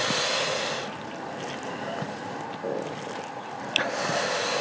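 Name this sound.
breathing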